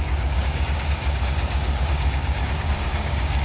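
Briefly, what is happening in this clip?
1955 Morris Oxford Series II's 1.5-litre B-series four-cylinder engine idling steadily.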